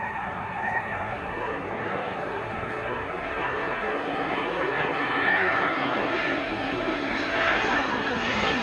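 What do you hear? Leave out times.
Airbus A320-family twin-jet airliner on landing approach, its jet engines and airframe noise growing steadily louder as it comes in low overhead.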